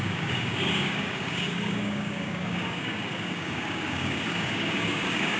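Steady street traffic noise from jeepneys, cars and motorcycles running on the road below.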